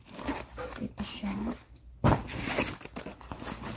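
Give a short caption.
A bag being handled and opened by hand: irregular rustling and scraping with sharp clicks and knocks.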